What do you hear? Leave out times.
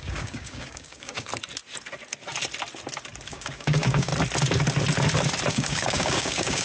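Live channel catfish flopping in a wire net and on the boat: a run of separate knocks and rattles.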